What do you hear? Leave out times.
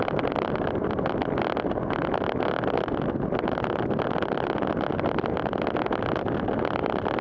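Steady rushing hiss of a road bike's tyres cutting through standing floodwater at around 30–36 km/h, mixed with spray and wind noise on a handlebar-mounted camera.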